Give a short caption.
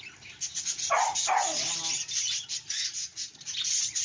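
A flock of budgerigars chattering, with rapid wing flutters and splashing as they bathe in trays of wet grass.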